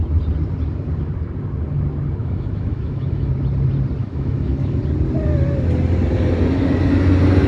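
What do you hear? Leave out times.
A motor vehicle's engine running with a steady low hum.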